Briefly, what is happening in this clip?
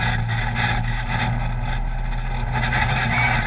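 Polaris RZR side-by-side engine running steadily at trail speed, heard from inside the open cab.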